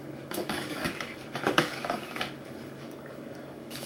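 Cardboard craft-kit pieces and plastic packaging handled and set down on a table: a scatter of light taps and rustles, mostly in the first half.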